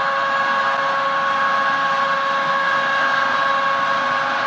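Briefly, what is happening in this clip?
A machine running at a steady speed: an even mechanical drone with a constant high-pitched whine, unchanging in pitch or level.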